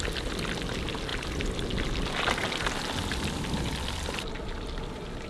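Marinated fish pieces deep-frying in a wok of hot oil: a steady, dense sizzle and crackle of bubbling oil.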